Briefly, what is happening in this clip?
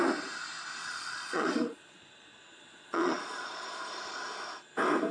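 Model Blue Comet steam locomotive chuffing slowly.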